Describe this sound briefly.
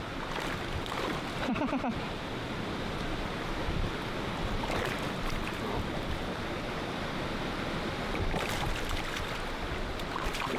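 Steady rush of water and wind noise at a waterside, with waves lapping and wind on the microphone.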